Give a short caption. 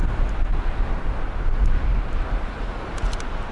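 Wind buffeting the microphone: a loud, deep rumble that swells and eases in gusts.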